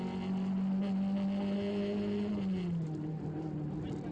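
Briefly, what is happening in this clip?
Lancia Beta Montecarlo rally car's four-cylinder engine at speed, heard from inside the cabin.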